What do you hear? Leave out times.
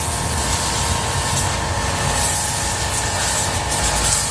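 Electric pressure washer running steadily: its motor holds an even whine under the hiss of the water jet spraying onto concrete.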